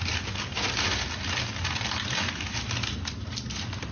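A sheet of paper pattern rustling and crinkling as it is folded into pleats by hand, with many quick, irregular crackles.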